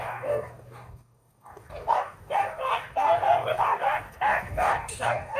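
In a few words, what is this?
dog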